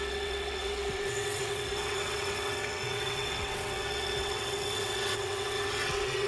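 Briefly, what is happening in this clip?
Table saw running with a steady whine as a pine board is pushed through the blade, the blade cutting along the wood.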